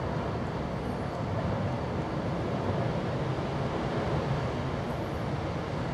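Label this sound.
background noise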